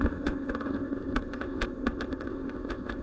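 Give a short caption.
Bicycle rolling along an asphalt trail, heard through a camera mounted on the bike: a loud, steady rolling noise with a constant patter of small rattling clicks.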